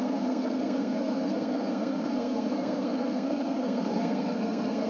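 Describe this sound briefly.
Krups Espresseria superautomatic espresso machine steaming milk through its automatic frothing wand: the pump runs with a loud, steady drone, which she likens to a drum beat, under the steam frothing the milk in a stainless pitcher.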